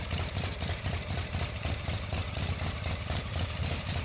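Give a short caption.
A 98-cubic-inch S&S shovelhead V-twin motorcycle engine idling steadily, with an even, rapid pulsing beat and no revving.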